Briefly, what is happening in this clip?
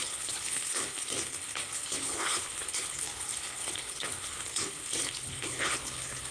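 Sliced onions sizzling in hot oil in a metal kadai.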